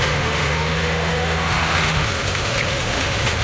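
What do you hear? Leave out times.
Backpack brush cutter's small petrol engine running steadily while its cutting head works through grass and weeds.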